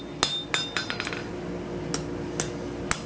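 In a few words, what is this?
hammer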